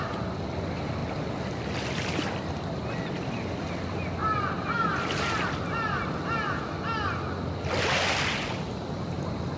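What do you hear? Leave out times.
Gentle harbour waves lapping, with a few slightly louder splashes. A bird calls over them in four runs of quick repeated notes.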